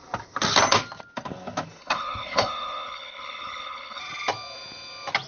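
Ribbon cassette pushed and latched into a Videojet 6530 thermal transfer printer with a loud clatter about half a second in, then the printer's ribbon drive motors run with a steady whine and a few clicks as it starts up, the whine changing pitch near the end.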